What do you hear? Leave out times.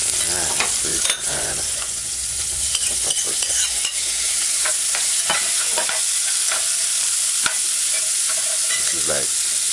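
Sliced onion, scallion and green bell pepper sizzling in a metal pot, stirred with a metal slotted spoon that scrapes and clicks against the pot.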